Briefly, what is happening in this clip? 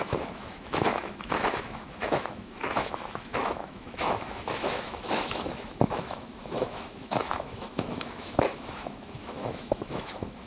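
Footsteps crunching in fresh, deep snow at a steady walking pace.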